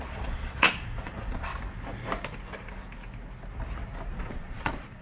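Cardboard toy box being opened by hand: a few faint, sharp clicks and rustles as the end flap is pried loose, the clearest about a second in and near the end.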